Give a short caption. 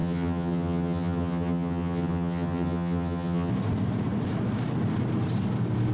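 Type 94 Beach Minelayer's engine running steadily as the vehicle drives along, its note drifting gently up and down, with light rattling from the vehicle.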